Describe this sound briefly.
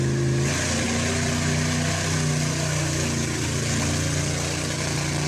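Lifted pickup trucks' engines running at high revs while plowing through a deep mud pit, the pitch rising and falling with the throttle.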